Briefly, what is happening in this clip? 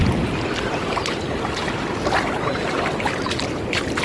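Wind rumbling on the microphone.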